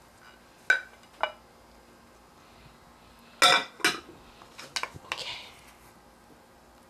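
Serving plate and wooden spatulas knocking against a glass baking dish as shrimp and scallops are tipped onto rice and stirred in. Scattered sharp clinks, the loudest two close together about three and a half seconds in, then a few lighter knocks.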